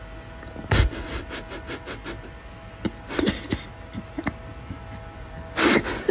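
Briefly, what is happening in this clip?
A dog with its muzzle pushed between stair balusters makes nose and mouth sounds.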